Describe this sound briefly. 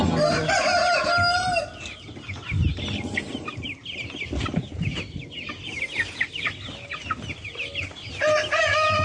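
Flock of hens clucking and chattering as they crowd around feed.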